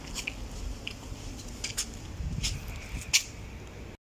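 Footsteps on gritty pavement: short, light crunching scuffs at about a walking pace, over a quiet low background hum.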